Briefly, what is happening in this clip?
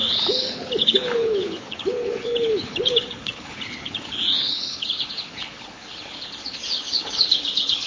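Wild songbirds chirping and singing.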